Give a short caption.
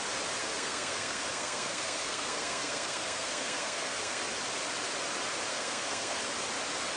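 Waterfall and river water rushing, a steady even hiss.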